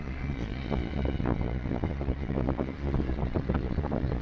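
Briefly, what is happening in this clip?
Wind rushing and buffeting on the microphone of a camera held out of a moving car, over steady road and engine noise.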